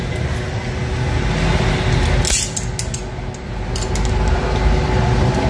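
Metal tools on a blender motor, locking pliers on the coupling and a wrench on the blade nut being tightened, making light metallic clicks and handling noise, with one sharp click about two seconds in, over a low steady rumble.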